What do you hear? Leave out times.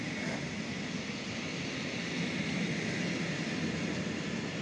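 České dráhy class 162 electric locomotive pulling a passenger train slowly away.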